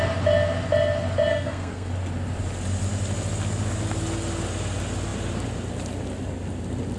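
Japanese railway level-crossing alarm bell ringing in a steady repeating ding, about two a second, which stops about one and a half seconds in as the crossing clears. A small SUV's engine runs low and steady under it, then the car pulls away across the tracks.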